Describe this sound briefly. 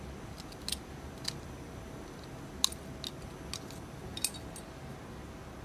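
Scattered small clicks and taps of a die-cast Hot Wheels Custom Mustang's metal base and plastic interior being handled and pried apart with a small tool.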